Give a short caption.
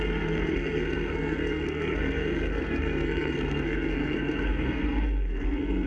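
Motorcycle engine running at a steady cruise, heard from on the bike with a constant wind rumble.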